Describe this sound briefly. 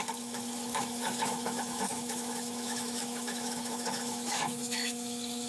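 Parts-washer pump humming steadily while solvent streams from its flexible nozzle and splashes over a Honda CT110 cylinder head, with scattered clinks and knocks as the metal head is turned and scrubbed in the tank.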